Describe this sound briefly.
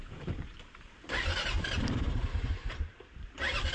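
ATV engine being started.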